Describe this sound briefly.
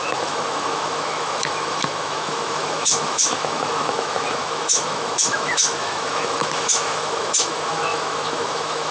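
Japanese bush warbler giving its call notes.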